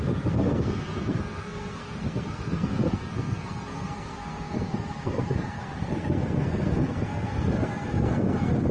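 Wind buffeting the microphone in uneven gusts over the ferry's steady mechanical hum, with the gusts growing stronger near the end.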